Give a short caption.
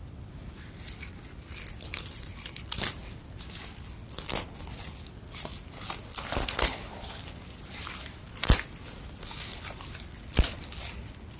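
Dry straw stalks crackling and snapping close up as fingers bend, break and pull them apart.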